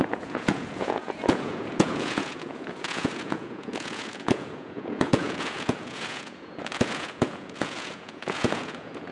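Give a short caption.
Fireworks and firecrackers banging non-stop all around.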